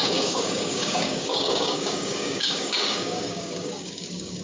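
Steel ladle and wok spatula scraping and clanking against a steel wok as rice is stir-fried, over a steady frying hiss. The strokes stop about three seconds in, leaving the hiss.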